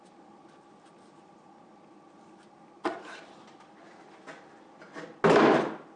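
Handling noise over a faint steady hum: a sharp click about two and a half seconds in, then a louder short knock and rustle about five seconds in, as the phone is turned about in the hand.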